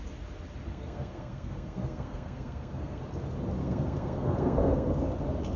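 Thunder rumbling over steady rain, swelling from about halfway and loudest near the end.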